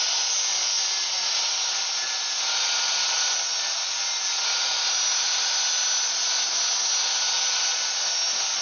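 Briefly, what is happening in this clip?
Angle grinder running steadily with a thin steady whine, its disc cutting shallow tine slots into the steel bowl of a forged rebar spork.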